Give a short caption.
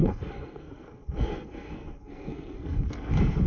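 Wind and movement noise rumbling on an action camera's microphone, surging and fading irregularly, with rustle from a player moving.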